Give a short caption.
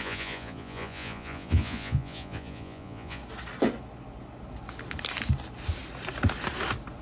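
A cloth-covered cardboard box and the Bible's paper wrapping being handled: the box and book are set down on the desk with several sharp knocks, and the paper rustles and crinkles as it is unwrapped.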